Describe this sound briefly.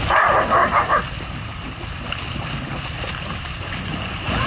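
German Shepherd dogs barking while they splash in a fountain pool.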